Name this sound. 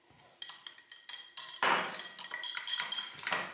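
spoon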